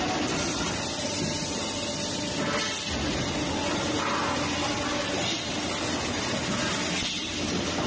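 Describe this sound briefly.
Automatic stainless-steel cup production line running: a steady machine hiss and hum.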